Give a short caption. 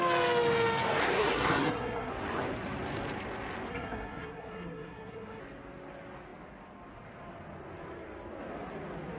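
A high-revving racing engine passes at speed, its pitch falling steadily as it goes by.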